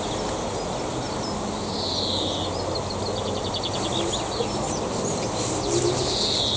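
Outdoor ambience with a steady low background rumble, over which a small songbird sings in the distance. There are two short high phrases that fall in pitch, one about one and a half seconds in and one near the end, and a quick dry trill between them.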